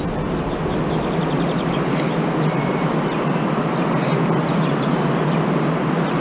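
Steady outdoor background noise with a few faint bird chirps, high-pitched and brief, about four seconds in.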